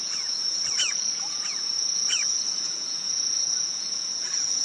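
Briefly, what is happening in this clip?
Steady, high-pitched insect trill, one unbroken tone.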